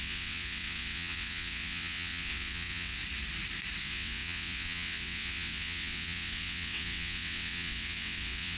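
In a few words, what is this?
noise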